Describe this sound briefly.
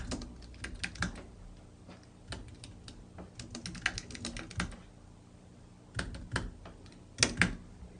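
Computer keyboard typing in several short runs of keystrokes with pauses between, as a password is entered into a form.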